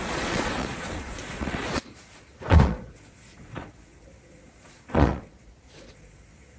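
Clothes on wooden hangers being pushed along a wardrobe rail, a rustling scrape that stops abruptly about two seconds in. Then two short, dull thuds a couple of seconds apart.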